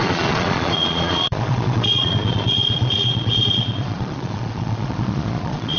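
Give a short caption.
Loud outdoor din of a crowd and street traffic with a steady low hum underneath.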